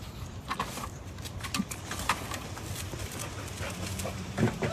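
A dog moving about on hard ground, its claws clicking and tapping irregularly.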